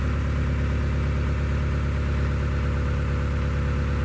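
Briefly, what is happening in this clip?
Hitachi FH130 tracked excavator's diesel engine idling steadily.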